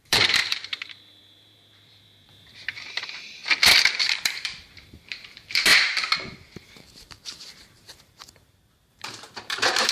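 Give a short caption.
Food packages and containers handled roughly in an open fridge: spells of plastic crinkling and rustling broken by sharp knocks and clatters.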